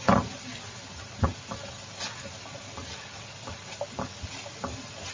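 Chopped onion frying in oil in a nonstick frying pan over a low flame, a steady sizzle, with scattered taps and scrapes of a silicone spatula stirring it against the pan.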